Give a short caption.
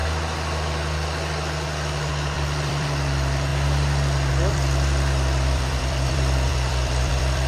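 Heavy diesel truck engine labouring on a steep uphill grade.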